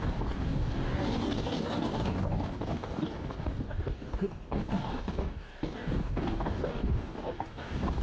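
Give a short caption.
Wind rushing over the camera microphone as a full-suspension mountain bike descends rough rocky trail, tyres rolling and crunching over rock and gravel, with frequent sharp knocks and rattles from the bike as it hits rocks.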